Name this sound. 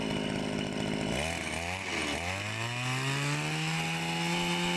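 brush cutter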